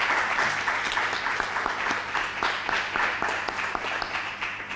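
Audience applause: many people clapping at once, starting suddenly and dying away near the end, with some single loud claps standing out.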